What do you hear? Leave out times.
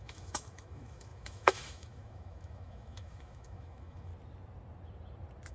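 Rope and metal carabiner hardware being handled while rigging a tether on a pole: a few light clicks.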